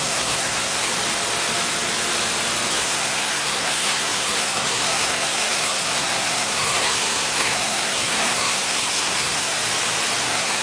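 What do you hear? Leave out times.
Self-service rice milling machine running as milled white rice pours into its outlet bin: a steady rushing noise with a thin steady tone and a low hum.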